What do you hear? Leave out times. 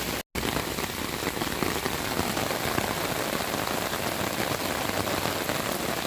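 Heavy rain pouring down on saturated ground and flowing runoff water, a steady, even hiss.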